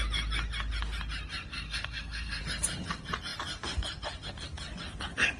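Soft, breathy giggling in quick pulses, fading, with a brief rising voice near the end.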